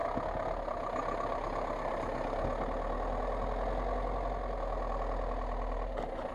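GAZ-66 army truck's engine running steadily as the truck crawls past through mud and snow.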